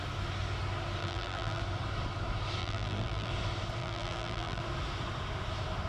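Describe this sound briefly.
Airbus A330-300's Rolls-Royce Trent 700 turbofans running at taxi power: a steady jet whine over a deep, even rumble as the airliner rolls along the taxiway.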